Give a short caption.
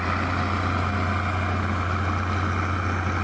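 Caterpillar motor grader's diesel engine running at a steady pitch: a deep, even drone with no revving.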